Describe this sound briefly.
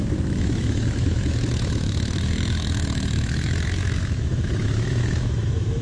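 Kawasaki KVF 750 Brute Force ATV's V-twin engine running under load as it churns through a flooded mud ditch.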